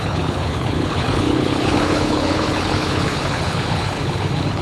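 Lifted pickup truck's diesel engine running as the truck drives slowly past, a steady low rumble with the engine note rising slightly about one and a half seconds in.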